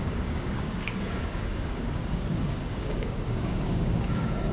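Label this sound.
street ambience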